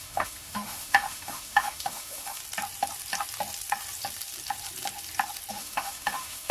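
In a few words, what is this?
frying pan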